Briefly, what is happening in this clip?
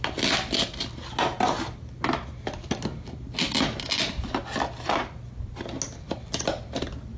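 Velcro ripping apart as the slices of a plastic toy pizza are cut with a toy knife: a dozen or so short rips, irregularly spaced, with light plastic clicks between them as the pieces are set down.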